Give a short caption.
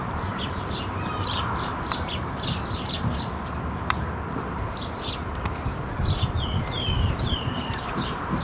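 House sparrows chirping: a busy, continuous stream of short, high chirps in quick succession.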